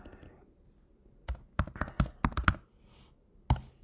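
Typing on a computer keyboard. There are a few light keystrokes at the start, a quick run of several keys in the middle, and one sharper keystroke near the end.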